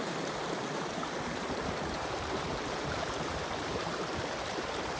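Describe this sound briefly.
A small rocky creek rushing and splashing in white water over and between boulders, close up: a steady, unbroken rushing noise.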